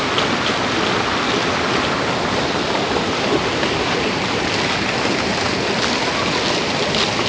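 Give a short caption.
Garden fountains: water jets shooting up and splashing down into a pool, with water pouring from spouts down a stepped fountain wall, making a steady rushing hiss of falling water.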